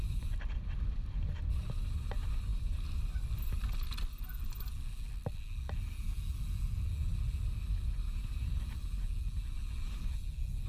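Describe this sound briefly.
Mountain bike ridden down a dirt forest trail: a steady low wind rumble on the microphone with tyre noise, and bunches of sharp clicks and rattles from the bike over bumps.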